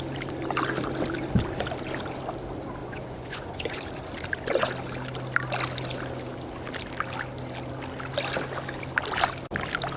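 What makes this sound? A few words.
kayak paddle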